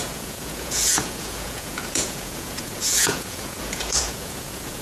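Magic: The Gathering playing cards being flipped through one at a time by hand: a faint slide and click of card stock about once a second, six times.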